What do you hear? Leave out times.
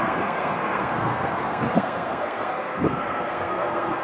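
Jet airliner landing: a steady engine roar with a faint whine that slowly falls in pitch.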